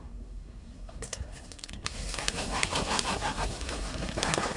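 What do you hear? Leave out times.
Baren rubbing over paper laid on an inked woodblock, pressing the paper onto the block to print a colour.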